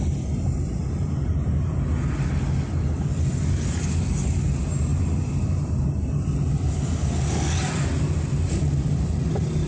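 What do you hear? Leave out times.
A car's engine and road rumble, heard from inside the moving car.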